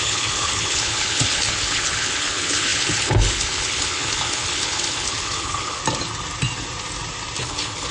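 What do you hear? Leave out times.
Brown-sugar-coated bananas sizzling as they fry in oil in a small pan, turned now and then with a fork.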